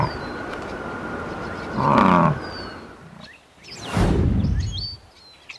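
American bison grunting: two rough, deep calls about two seconds apart, then a longer, deeper rumbling call about four seconds in.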